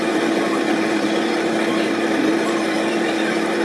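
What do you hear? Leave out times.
Kitchen fan motor running with a steady hum and airy whoosh, unchanging throughout.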